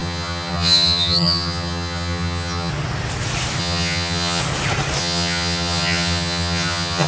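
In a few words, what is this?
animal calls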